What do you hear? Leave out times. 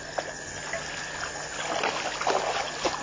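Elephants drinking at a waterhole: irregular trickles and splashes of water from their trunks.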